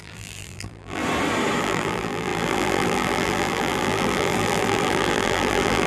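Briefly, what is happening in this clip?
LPG gas torch burning with a steady, loud rush as its blue flame heats the aluminium rim of a bent scooter mag wheel so that it can be pressed straight.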